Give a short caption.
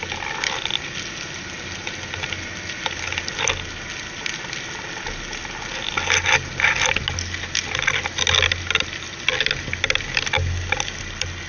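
Underwater sound picked up by a GoPro in its waterproof housing on a deep-dropped fishing rig: a steady crackle of small clicks.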